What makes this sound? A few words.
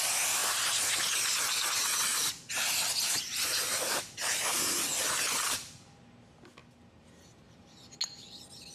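sharpening stone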